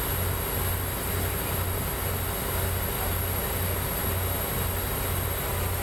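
Motor boat under way: its engine runs with a loud, steady low drone that throbs about twice a second, over a constant rush of water along the hull.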